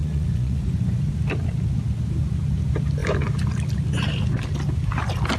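Steady low rumble with faint water trickling and sloshing at the shore, and scattered sharp little clicks.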